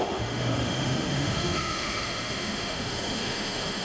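Steam locomotive 3001 standing with a steady hiss of escaping steam.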